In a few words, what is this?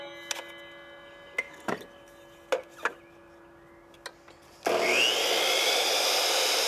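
miter saw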